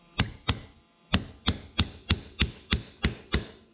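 Hammer tapping a steel pin punch to drive a new roll pin into the locating hole of a Warn free-wheeling hub: about a dozen sharp blows, roughly three a second, with a short pause about a second in.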